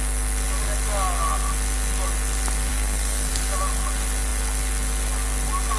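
Steady low electrical hum (mains hum on the recording line), with faint, indistinct wavering sounds over it.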